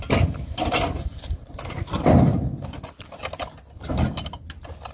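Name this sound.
handling noise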